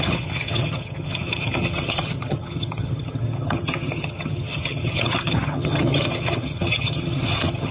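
Padded and plastic mailing envelopes rustling and crinkling as a hand rummages through a stacked pile of them, with scattered light taps and scrapes. A steady low hum runs underneath.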